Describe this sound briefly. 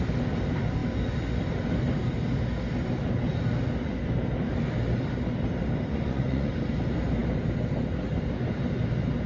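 Freight wagons rolling past on steel rails: a loud, steady rumble with thin high wheel squeal and some clickety-clack of wheels over the rail joints.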